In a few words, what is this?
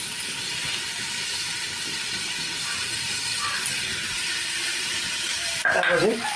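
grinding stone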